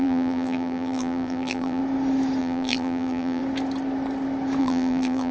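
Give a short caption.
A person biting and chewing sauced chicken wings close to the microphone, with irregular small clicks and smacks from mouth and fingers. A steady low hum runs underneath.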